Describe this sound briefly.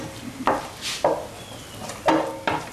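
A spatula stirring and scraping shallots, onion and ground spice paste around a pan of frying oil, with a sizzle underneath.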